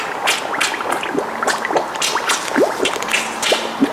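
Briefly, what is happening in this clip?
Firecracker smoking in pond water: a faint fizz.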